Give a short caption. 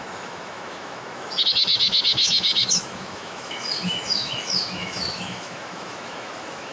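A songbird singing.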